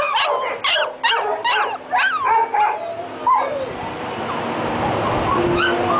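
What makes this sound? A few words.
dog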